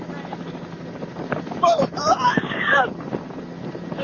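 Helicopter rotor and engine running steadily, heard from inside the cabin in flight. A person's voice calls out briefly about two seconds in.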